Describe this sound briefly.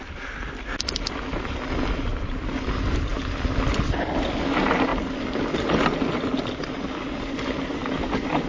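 Wind buffeting a chest-mounted action camera while a mountain bike rolls fast down a dirt trail, knobby tyres on dirt with a steady hum and a few sharp rattles over bumps.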